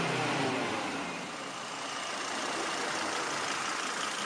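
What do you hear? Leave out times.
The five-cylinder turbodiesel engine of a 1998 Mercedes Sprinter 312D, idling steadily with a few small clicks.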